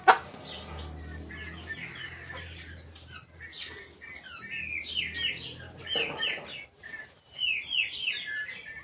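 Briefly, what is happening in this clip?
Aseel chickens calling: a hen clucking and chicks peeping in quick, high chirps.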